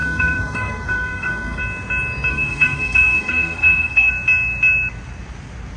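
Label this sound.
crossing bell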